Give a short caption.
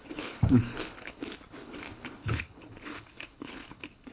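Close-miked crunching and chewing of a fried lumpia (spring roll), its crisp wrapper crackling with each bite.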